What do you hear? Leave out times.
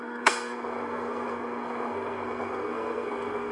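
Electric stand mixer running steadily, its beater mixing a mascarpone coffee frosting in a glass bowl.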